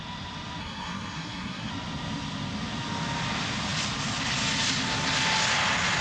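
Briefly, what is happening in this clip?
Airbus A320neo-family airliner's jet engines at high power on its roll down a wet runway.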